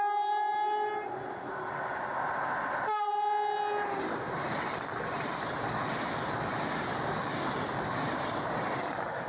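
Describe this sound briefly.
Allegro high-speed electric train sounding its horn as it approaches.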